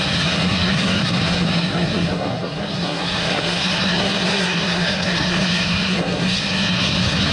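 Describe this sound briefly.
Grimme Varitron 270 self-propelled potato harvester working a row: its diesel engine drones steadily under load, with the running noise of the lifting gear.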